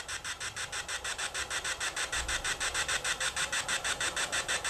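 Phone spirit-box app (GhostTube) sweeping through radio static, heard from the phone's speaker as a rapid, even pulsing hiss of about six beats a second.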